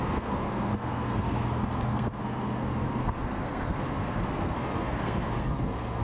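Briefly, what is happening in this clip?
Steady road traffic from cars passing in the lanes alongside.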